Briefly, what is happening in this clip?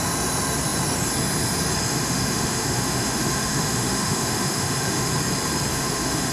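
A steady, even hiss with no distinct knocks or changes.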